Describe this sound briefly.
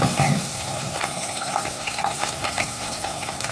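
Battered lotus stem strips deep-frying in hot mustard oil in a steel pan: a steady, dense crackling sizzle. A wire strainer stirs through the oil with small clicks and scrapes against the pan.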